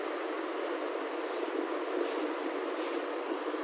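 Steady, even background noise of the room, a continuous hiss with no speech, and a few faint, short high-pitched sounds in the second half.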